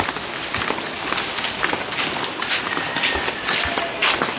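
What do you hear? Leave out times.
Footsteps on a concrete path.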